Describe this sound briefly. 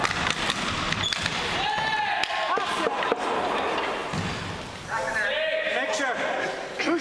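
Ball hockey play on a hardwood gym floor: sticks clacking and the ball knocking on the floor, with players shouting to each other in the echoing hall.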